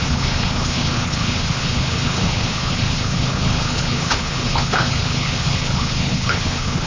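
A steady low hum in the shop, with a few light metallic clicks in the second half as a clutch pressure plate and disc are positioned against an engine flywheel.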